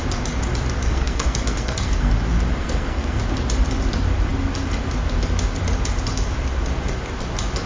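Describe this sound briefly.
Typing on a laptop keyboard.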